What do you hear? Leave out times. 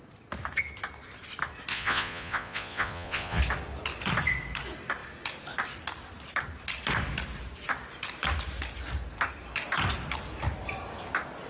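A long table tennis rally.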